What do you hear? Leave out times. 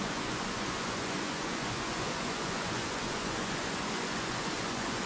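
Shallow rocky stream flowing steadily over stones, an even rushing sound of running water.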